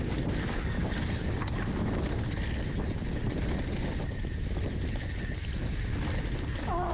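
Steady wind buffeting the microphone, a dense low rumble with hiss, with a brief higher-pitched sound about seven seconds in.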